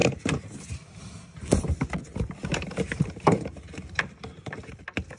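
Gloved hands working the plastic connectors and wiring harness at the engine computer (DME): irregular clicks, taps and rustling, with a few louder knocks.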